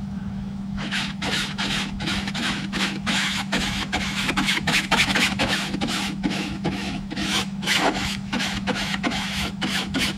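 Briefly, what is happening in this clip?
Bristle paintbrush brushing thinned adhesive onto a fabric doily on a fabric-covered aircraft wing.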